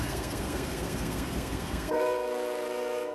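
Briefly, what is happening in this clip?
Norfolk Southern RoadRailer freight train.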